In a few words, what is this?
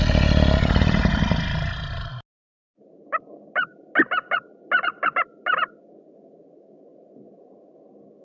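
lion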